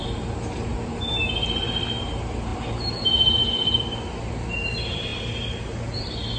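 A songbird singing short whistled phrases of two to four clear high notes, repeated about every one and a half seconds, over a steady low hum.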